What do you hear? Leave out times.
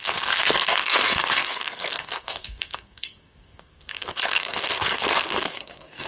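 Thin plastic piping bags crinkling as they are pulled and peeled away from kinetic sand.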